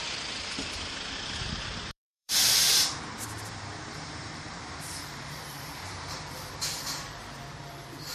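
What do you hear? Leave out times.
Street traffic.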